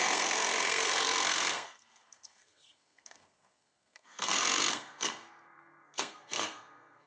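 Milwaukee M12 Fuel cordless impact driver hammering screws through a metal bracket into a timber frame. There is a long run of about two seconds, then a quiet gap with small clicks, several short bursts, and a second long run starting near the end.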